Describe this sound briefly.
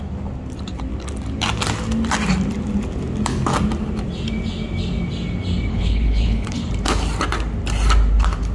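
Clear plastic shrink-wrap crinkling and crackling as a wrapped pegboard package is handled and tipped.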